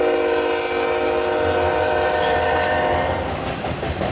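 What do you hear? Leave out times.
Canadian National freight locomotive's air horn, a chord of several notes, blowing four blasts as the train comes in.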